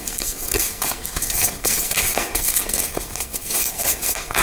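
A deck of tarot cards being shuffled by hand: a dense, irregular run of short card clicks and rustles.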